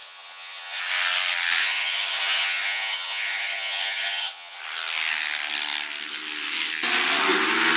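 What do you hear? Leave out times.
Supermoto motorcycle engines racing past at high revs. The pitch rises and falls as bikes go by, several times over.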